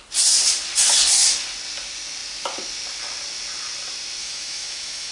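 Two short swishing rustles of a hand moving over an RC transmitter, then a few light clicks from its sticks and switches being worked over a faint steady high hiss.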